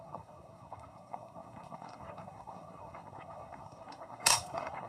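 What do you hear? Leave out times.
Mutton karahi simmering in a steel pot, a steady low bubbling.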